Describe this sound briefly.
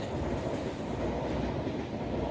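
Electric suburban train passing at speed.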